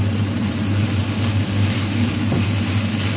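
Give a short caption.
Chopped garlic leaves and chili sizzling in hot oil in a pan as a spatula stirs them. A steady low hum runs underneath.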